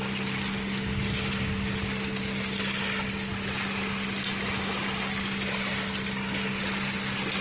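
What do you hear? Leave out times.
Small boat engine running steadily at an even hum.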